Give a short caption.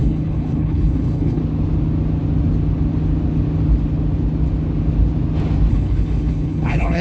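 Steady low drone of a car's engine and tyres, heard from inside the cabin while driving along a paved road.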